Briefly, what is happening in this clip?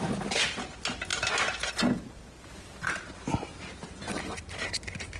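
Irregular metallic clicks and rattles of a socket wrench working the Torx bolt that holds the charging stator coil on a small engine, with the stator and loose parts being handled.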